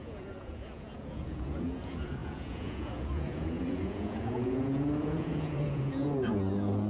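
A car engine on the boulevard revving, its pitch rising slowly and growing louder, then dropping back and holding steady near the end. Underneath is the chatter of a sidewalk crowd and the rumble of traffic.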